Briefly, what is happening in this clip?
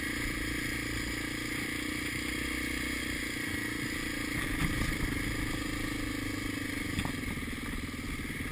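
Dirt bike engine running while riding a rough trail.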